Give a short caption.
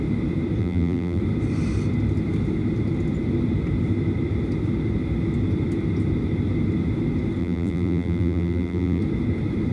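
Jet airliner's engines running at idle, heard from inside the passenger cabin.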